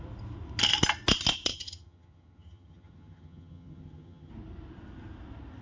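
A quick run of sharp metallic clinks about half a second in, as a steel compressor tool is released and handled against the aluminium CVT transmission case.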